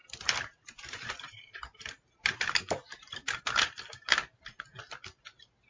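Plastic parts of an Optimus Prime Transformers figure clicking and rattling as they are handled and a tab is clipped into place, in a string of sharp irregular clicks that come thickest in the middle.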